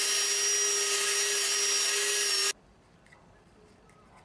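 Cordless drill running at steady speed, its bit grinding out the centre hole of a plastic key-switch housing, with a steady whine that cuts off suddenly about two and a half seconds in. Faint clicks follow as the part is handled.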